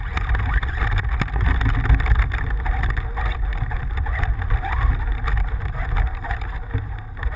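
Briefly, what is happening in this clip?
Radio-controlled off-road car driving over rough ground.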